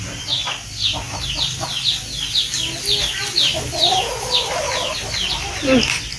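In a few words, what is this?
bird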